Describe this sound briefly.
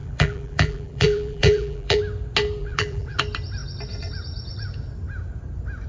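A steel hammer strikes a punch held against the cast bearing housing of a VW Beetle rear trailing arm, working loose the packed bearing parts.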